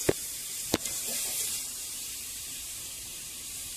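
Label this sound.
myna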